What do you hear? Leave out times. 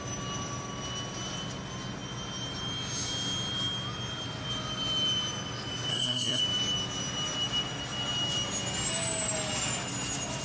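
Electric ducted fan of a large scratch-built radio-controlled DC-10 model jet on its landing approach: a steady high whine whose pitch glides slowly up and down, over a constant low hum.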